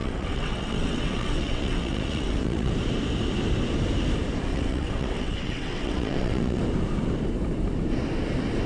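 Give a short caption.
Wind rushing over an action camera's microphone on a paraglider in flight: a steady, low, dense rush of air noise.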